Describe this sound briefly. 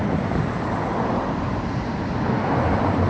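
Steady rushing outdoor noise of wind across the microphone and surf on the beach below.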